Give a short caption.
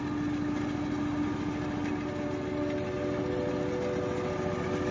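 Small self-propelled rice combine harvester running steadily while it cuts and threshes rice: a continuous engine hum with several held tones over it.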